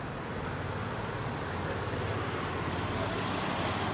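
Steady low vehicle hum over street traffic noise, growing slightly louder toward the end.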